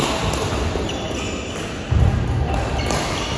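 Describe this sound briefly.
Badminton rally in a large sports hall: rackets striking the shuttlecock several times, with players' footsteps thudding on the wooden court floor.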